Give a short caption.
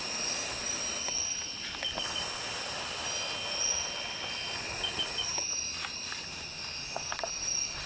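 Night-time insect chorus: steady, high-pitched trilling from several insects at once.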